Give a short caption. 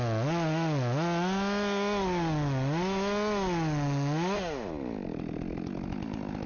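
Two-stroke chainsaw idling.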